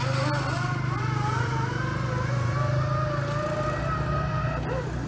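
Zipline trolley running along a steel cable: a wavering whine that rises slowly and then holds, stopping about four and a half seconds in. Under it runs a steady low drone.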